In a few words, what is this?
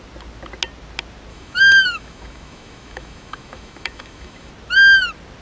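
deer call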